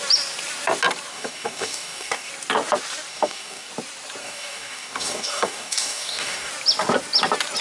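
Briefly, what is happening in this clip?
An animal chirping.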